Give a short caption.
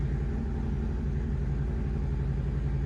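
2010 Harley-Davidson CVO's 110 cubic inch V-twin starting for the first time after a camshaft and lifter install. It catches at once and settles into a steady idle.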